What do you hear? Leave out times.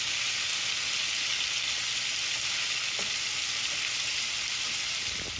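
Chicken fajitas (chicken strips, onions and bell peppers) sizzling steadily on a hot flat griddle as a spatula stirs them, with a few faint ticks of the spatula.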